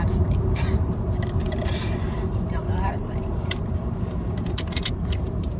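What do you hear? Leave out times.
Low, steady road and engine rumble inside a moving car's cabin.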